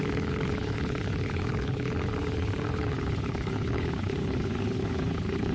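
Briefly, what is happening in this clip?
Gorenoise.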